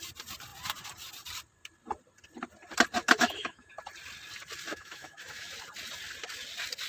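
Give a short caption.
Paint roller rubbing and rasping as it is worked with textured exterior paint.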